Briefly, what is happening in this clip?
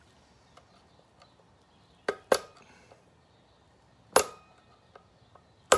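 Hammer giving light taps to a steel screwdriver used as a drift, seating a part onto the clutch side of a Stihl 046 chainsaw. There are about eight sharp metallic taps, each with a short ring, unevenly spaced: two quick pairs.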